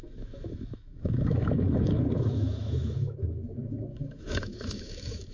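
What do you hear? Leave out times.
Scuba diver breathing through a regulator underwater.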